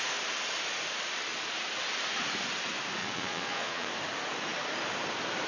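Steady, even rushing noise with no clear events in it, strongest in the upper range: outdoor background noise.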